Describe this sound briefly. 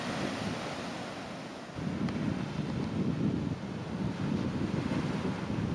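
Ocean surf washing over a rocky shore, with wind buffeting the microphone. The sound dips slightly.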